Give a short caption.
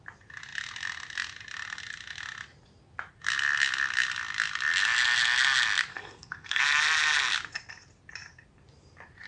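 Scraping and rubbing handling noise as the opened drill housing is moved and turned by hand.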